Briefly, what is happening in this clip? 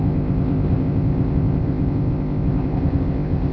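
Airbus A320 cabin noise during the climb after takeoff: the jet engines and airflow make a loud, steady rumble with a constant hum running through it, heard from inside the cabin over the wing.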